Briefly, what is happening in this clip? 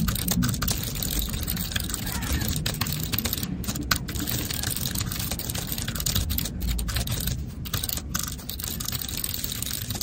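Typing on a low-profile computer keyboard.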